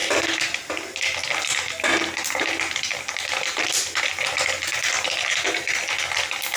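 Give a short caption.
Mustard seeds spluttering in hot sesame oil in a steel kadai.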